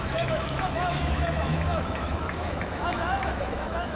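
Shouts and calls of football players and spectators around an outdoor pitch, short scattered voices rather than continuous talk, over a steady low rumble.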